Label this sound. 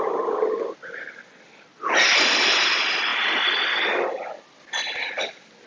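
breathing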